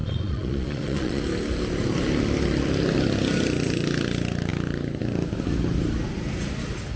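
A motorcycle engine running close by on a street, fuller through the middle few seconds.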